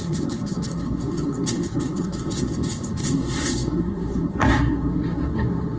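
A single sharp knock about four seconds in, with a short ring-out, over a steady low hum. A hummed note by a person ends just after the start.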